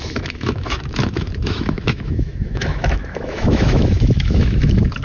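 Light clicks and crinkling from a plastic bait bag being handled, then from about three seconds in, wind buffeting the microphone with a loud low rumble on the open boat deck.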